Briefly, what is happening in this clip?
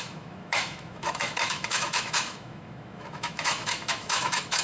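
Lemon peel being grated on a small flat stainless-steel hand grater, taking off the yellow zest and leaving the white pith. It comes as a quick, scratchy rasping in short runs of rapid strokes, about nine runs with brief pauses between them.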